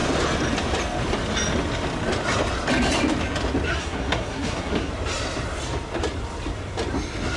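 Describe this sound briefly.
A narrow-gauge train hauled by a Shay geared steam locomotive running past, a dense rumble with wheels clicking over the rail joints.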